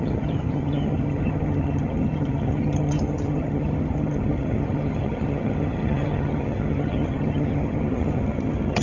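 Steady low rumble of wind on the microphone, with a few faint clicks as a stone and fishing net are handled and a short rustling burst near the end.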